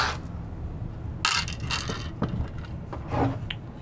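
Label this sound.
screwdriver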